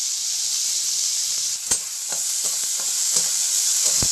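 Chopped onions sizzling in hot oil in a kadai: a steady frying hiss, with a few sharp knocks of the spatula against the pan as they are stirred.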